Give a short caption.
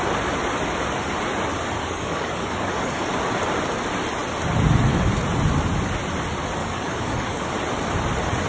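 Heavy rain falling steadily on trees and grass, a dense even hiss of a downpour.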